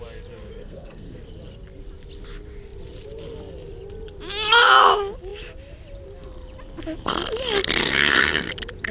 Unnamed Road, Louth, UK - grey seals soundscape ...
grey seal soundscape ... mainly females and pups ... parabolic ... starts with a small group then focus on a large pup virtually under my feet who has a sneeze and a snort ... or two ... bird calls ... skylark ... crow ...